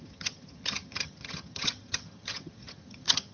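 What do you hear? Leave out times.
Guhong v2 3x3 speedcube being turned fast in the hands.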